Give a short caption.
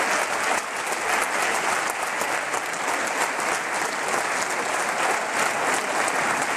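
Large theatre audience applauding, dense sustained clapping without a break.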